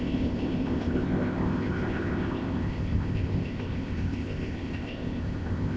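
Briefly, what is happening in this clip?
Freight train passing close by: a string of mixed freight cars rolls past on steel wheels on the rails in a steady, loud noise.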